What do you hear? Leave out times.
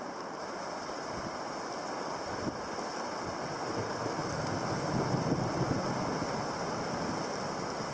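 Steady hiss of rain falling, with wind. A couple of brief low thumps from wind on the microphone come late on.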